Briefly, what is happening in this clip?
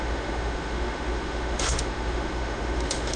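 Handling sounds from opening a cardboard mystery box and lifting out a hard plastic graded comic slab: a few light clicks.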